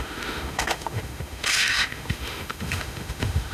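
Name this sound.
cordless drill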